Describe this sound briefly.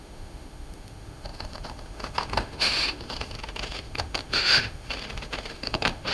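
Scissors cutting into scored card stock: faint snips and crackles of the card, with the sheet rustling as it is handled. They come in short bouts with pauses between.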